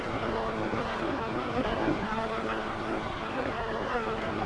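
Steady rush of fast, shallow river current pouring past boulders.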